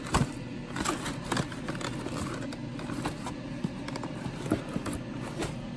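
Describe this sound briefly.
Cardboard box and plastic food packaging being handled and opened by hand: irregular crackling, scraping and clicking over a low steady hum.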